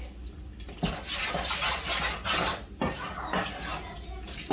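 Wet, onion-heavy minced-meat filling being beaten and stirred in a bowl: soft wet mixing with four sharp knocks against the bowl, the loudest near the end.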